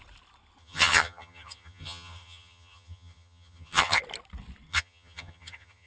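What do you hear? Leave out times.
Water heard through an underwater camera housing.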